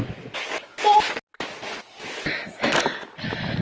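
A crinkly mattress protector rustling in irregular bursts as it is pulled and stretched over a mattress.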